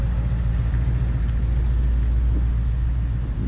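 Steady, loud low rumble of wind buffeting the camera's microphone, easing off near the end, over faint street and traffic noise.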